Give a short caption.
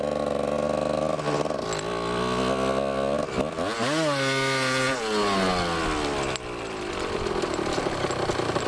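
Yamaha DT 125 two-stroke single-cylinder engine under way, its revs repeatedly rising and falling through the gears.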